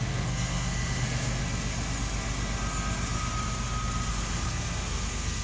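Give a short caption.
Semi truck's diesel engine idling steadily close by, a strong low hum, with a freight train of loaded coal cars rolling past in the background.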